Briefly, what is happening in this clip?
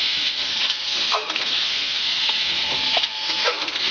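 Rotary turntable cup filling and sealing machine running.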